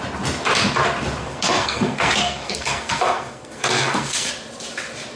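Die-cutting machine running a small octagon die and cardstock through its rollers: a series of irregular knocks and rubbing sounds for about four seconds, then quieter.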